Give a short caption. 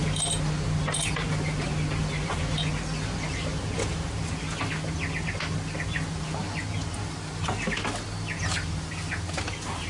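Small metal starter-motor parts clinking and knocking against each other and a metal basin as they are handled and washed, in scattered light clicks.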